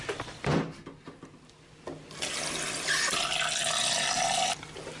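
Tap water running from a faucet-mounted water filter into a blender jar for about two and a half seconds, then shut off abruptly. There is a single sharp thump shortly before the water starts.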